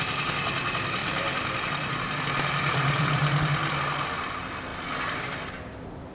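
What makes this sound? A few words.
wood lathe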